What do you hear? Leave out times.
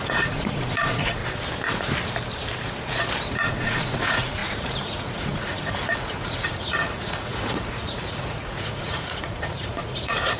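Irregular scraping, crackling and a few sharp taps of soil and a black plastic nursery pot as gloved hands work a root-bound hydrangea loose from it.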